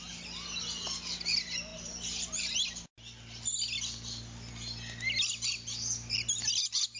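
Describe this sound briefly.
A flock of lorikeets screeching and chattering without a break, many short shrill squawks and chirps overlapping. A steady low hum runs underneath.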